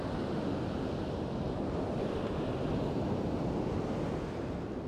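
Surf waves breaking and washing up the sand at the water's edge, a steady rushing with wind on the microphone. A short click near the end.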